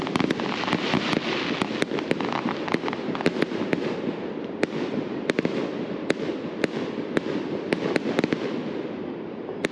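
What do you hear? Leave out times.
Aerial fireworks bursting in a dense, continuous run of sharp pops and crackles over steady background noise.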